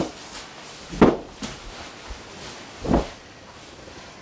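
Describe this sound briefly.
Heavy wool rug being unrolled and dropped onto a wooden floor: four dull thumps.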